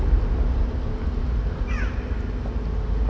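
Outdoor ambience while cats eat: a steady low rumble, with a short high descending chirp about two seconds in.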